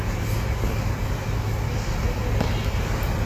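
Steady low hum of background noise, with a few faint ticks.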